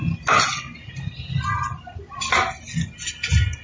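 Two sharp knocks of a utensil against a metal cooking pot, about two seconds apart, each with a short ring.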